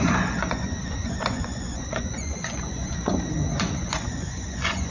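Scattered light clicks and taps of hard plastic as hands handle cables and a connector around a massage chair's white plastic roller gearbox housings.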